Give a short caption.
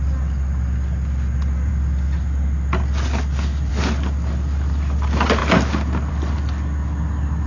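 Knocks and clatters from long tube eel traps being handled and baited.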